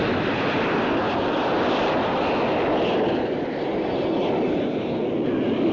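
MiG-21 turbojet engine roaring as the fighter rolls down the runway on takeoff, a loud, steady rushing noise that dips slightly a little past halfway.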